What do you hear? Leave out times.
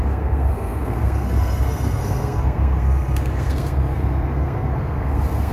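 Domestic cat purring steadily as it is stroked under the chin, a continuous low rumble.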